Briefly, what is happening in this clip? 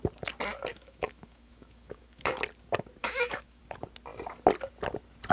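Close-miked chewing of crispy fried cutlet and cold spicy noodles: irregular crunching and wet chewing, mouth close to the microphone.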